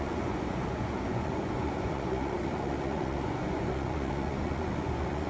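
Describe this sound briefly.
MTR Island Line M-Train running through a tunnel, heard from inside the carriage: a steady rumble of wheels on rail mixed with traction motor hum.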